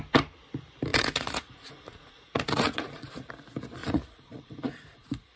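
A deck of tarot cards being shuffled by hand, in several short bursts.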